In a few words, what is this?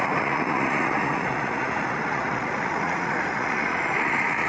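gas torch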